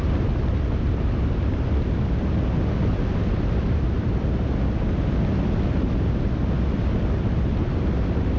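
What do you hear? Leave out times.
Steady in-flight noise of a light floatplane in cruise: the engine and propeller drone mixed with heavy wind rush on a microphone mounted outside on the airframe.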